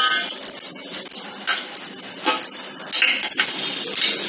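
Whole cinnamon, cloves and cardamom crackling and sputtering in hot oil and ghee in an aluminium pot, with irregular sharp pops and a few metal clinks of a spoon against the pot as they are stirred.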